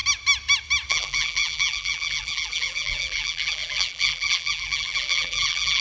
Brazilian bird - Gralha, recorded in Recanto da Saudade, in São Joaquim, Santa Catarina, Brasil.